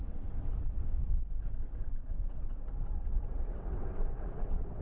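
Boeing 737-300's jet engines rumbling as the airliner rolls out and slows on the runway just after touchdown, a steady loud rumble with a faint whine. The noise thickens a little about three seconds in.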